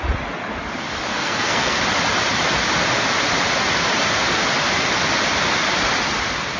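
Steady rush of river water that grows louder and brighter about a second in, into the heavier splashing rush of a waterfall, then eases a little near the end. A few low thuds near the start.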